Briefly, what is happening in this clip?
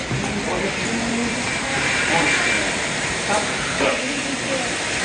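Busy airport terminal hall ambience: a crowd talking all around, over a steady hubbub.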